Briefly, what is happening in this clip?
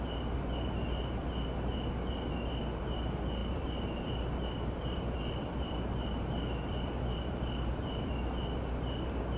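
Crickets and other night insects calling in a forest. One keeps up a steady run of quick chirps.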